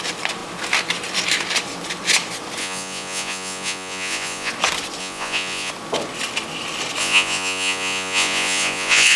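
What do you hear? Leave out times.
Strips of folded paper rustling and crinkling as they are creased and fitted together, with irregular crisp clicks and crackles.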